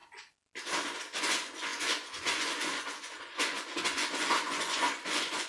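Plastic K'nex pieces clicking and rattling as the model is handled and parts are fitted, a few light clicks first, then a dense, continuous clatter from about half a second in.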